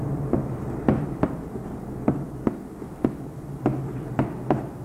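Chalk striking a blackboard while writing: about ten sharp taps and knocks at uneven intervals.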